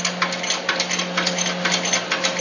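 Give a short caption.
Hand-cranked shop press being worked down on a dimple die in a thin steel gusset plate.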